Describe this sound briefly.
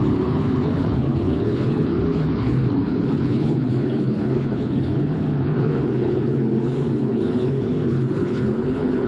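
A pack of BriSCA F1 stock cars racing, their V8 engines running together in one loud, steady drone whose pitch wavers up and down as the cars lap the oval.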